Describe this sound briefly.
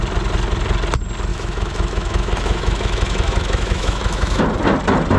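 Massey Ferguson 285 tractor's diesel engine idling steadily.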